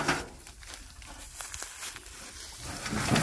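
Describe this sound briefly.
Handling noise from a plastic-wrapped food basket being pulled out of a wooden truck bed.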